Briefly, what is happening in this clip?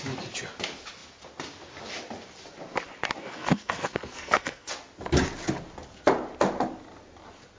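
Footsteps on stairwell steps with scattered knocks and clatter, and indistinct voices in the background.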